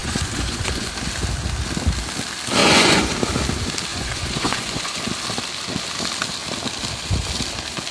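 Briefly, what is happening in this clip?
Trout and zucchini sizzling faintly over hot charcoal, with scattered small crackles.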